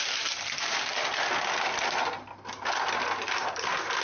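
Thin titanium-sheet stove windscreen crackling and rattling as it is unrolled and handled, with a short lull about halfway through. The thin titanium sheet makes this racket whenever it is packed, unpacked or wrapped around the pot.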